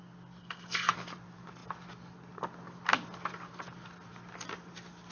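Paper pattern booklets and packaging being handled: scattered rustles and crinkles with sharp clicks, the loudest about two and a half seconds in, over a faint steady hum.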